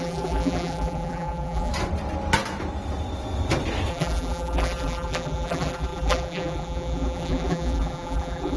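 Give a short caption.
Steady low hum of bakery machinery, with scattered clinks, knocks and scrapes of metal baking trays being slid in and out of a deck oven.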